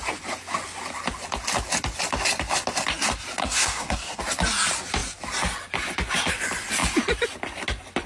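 Shoes scuffing, scraping and stamping on a wet, icy concrete step as a man slips and struggles to keep his footing, making a rapid, irregular run of knocks and scrapes.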